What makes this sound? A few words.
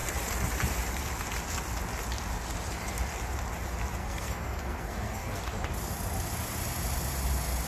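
wind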